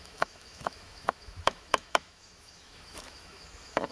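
Knife chopping on a cutting board: about seven quick, sharp strikes in the first two seconds, then a pause. A steady high insect drone runs underneath.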